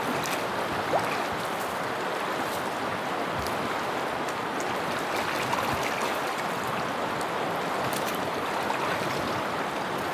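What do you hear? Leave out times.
Water of a stream rushing steadily, with a few faint clicks now and then.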